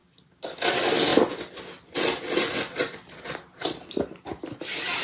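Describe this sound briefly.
Cardboard shipping box being opened by hand, with tape and packaging scraping, tearing and rustling. A few faint clicks come first.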